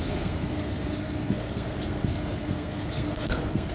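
Marker writing on a whiteboard: faint scratching strokes, with one short, louder stroke about three and a half seconds in.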